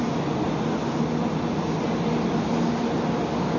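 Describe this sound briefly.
Steady drone of a parked Shinkansen train's onboard equipment running, a constant hum with one low tone held unchanged.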